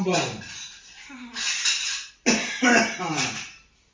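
Voices speaking: a call of "hello" and more talk, with a short noisy, cough-like burst about halfway through.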